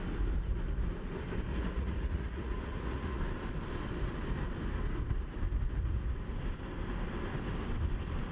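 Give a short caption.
Kubota DC-105X rice combine harvester's diesel engine and machinery running steadily at work.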